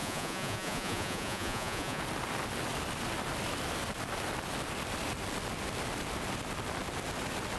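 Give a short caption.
Loud, steady rush of wind buffeting the microphone of the camera mounted on an FPV flying wing diving at high airspeed.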